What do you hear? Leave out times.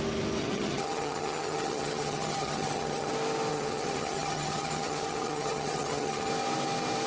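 Sliding table saw running with a steady motor tone, its blade cutting through a thin 5 mm MDF sheet.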